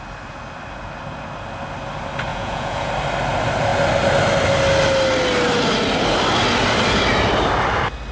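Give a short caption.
Trains passing close by on a main line, in three cuts. First an IC3 diesel multiple unit goes by.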